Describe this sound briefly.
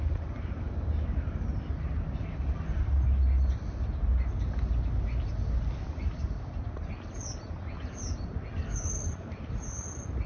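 A bird calling.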